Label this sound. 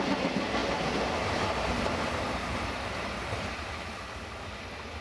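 train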